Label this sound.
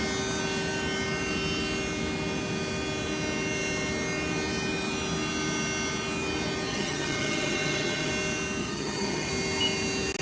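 CNC lathe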